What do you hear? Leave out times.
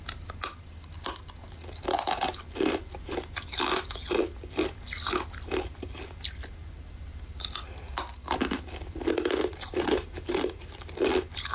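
Close-miked biting and crunching on paw-shaped frozen ice treats: a brittle crack at each bite.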